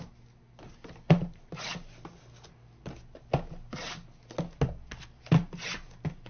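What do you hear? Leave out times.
Shrink-wrapped cardboard boxes of trading cards being handled, slid and set down one after another on a tabletop: a dozen or so light thuds and knocks with short rustling scrapes, at irregular intervals.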